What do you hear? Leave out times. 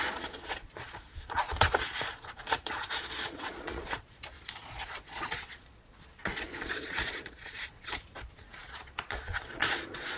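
Card and paper pages of a handmade junk journal being turned and handled, with faint, irregular rustling and rubbing of paper throughout.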